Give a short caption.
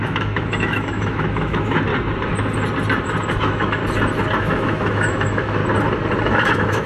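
Small crawler bulldozer's diesel engine running steadily under load with a rapid clatter as it pushes dirt.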